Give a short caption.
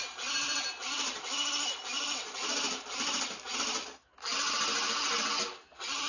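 Battery-powered electric toy water gun (a Glock-style blaster with a drum magazine) firing on full auto.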